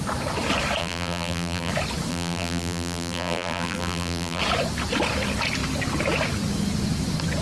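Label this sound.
wading water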